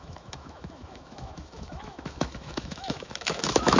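A horse's hoofbeats on turf coming closer, faint at first and growing louder, ending in a sharper knock as the horse reaches the jump.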